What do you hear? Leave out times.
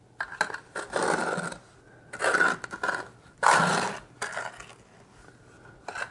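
Steel notched trowel scraping and spreading thin-set mortar across a wooden subfloor in repeated strokes of uneven length.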